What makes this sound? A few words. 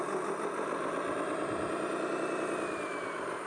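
RC wheel loader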